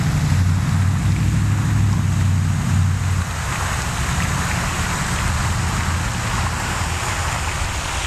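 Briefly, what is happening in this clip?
Wind buffeting the microphone.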